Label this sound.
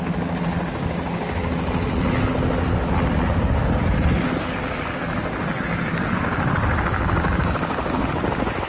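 engine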